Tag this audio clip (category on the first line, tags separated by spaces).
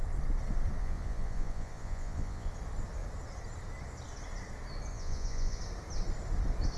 Soundscapes > Nature
phenological-recording raspberry-pi soundscape field-recording nature natural-soundscape alice-holt-forest meadow